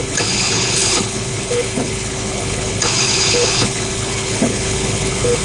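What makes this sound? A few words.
ticking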